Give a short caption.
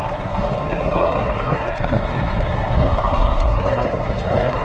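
Underwater sound picked up by a camera in the sea: a steady low rumble of moving water with scattered small knocks and bubble pops.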